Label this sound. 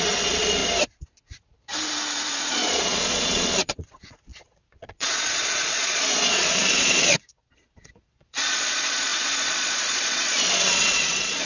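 drill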